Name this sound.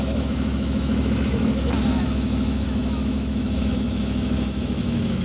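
jeep engine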